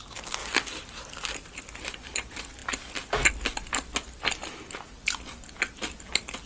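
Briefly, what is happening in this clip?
Close-up biting and chewing of a cream-filled donut, with many small crisp crackles from its rice-powder-dusted, slightly crispy crust.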